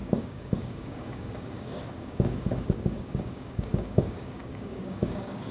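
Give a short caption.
Marker writing on a whiteboard: faint, irregular short taps and scratches as letters are drawn, in three bursts with brief pauses between them.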